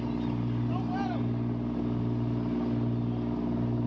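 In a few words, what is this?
boat engine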